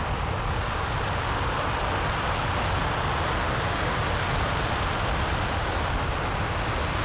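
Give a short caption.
RS-25 liquid-hydrogen/liquid-oxygen rocket engine (developmental engine E0525) firing steadily at full run during a hot-fire test: a loud, continuous rushing noise with a deep rumble underneath, holding level without a break.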